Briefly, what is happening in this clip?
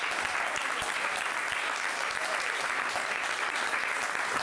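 Audience applauding, many hands clapping steadily without a break.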